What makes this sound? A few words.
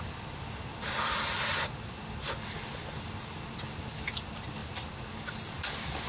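rustling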